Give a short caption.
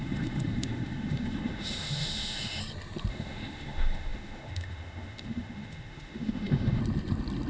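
Scuba diver breathing through a regulator underwater.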